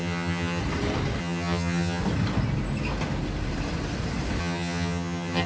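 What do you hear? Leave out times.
Heavy trucks driving past one after another, engines running.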